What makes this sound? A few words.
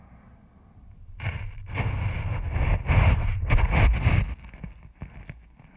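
sand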